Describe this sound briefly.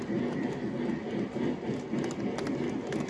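O gauge model freight cars rolling past on three-rail track: a steady rumble of metal wheels on the rails, with scattered sharp clicks as the wheels cross the track joints.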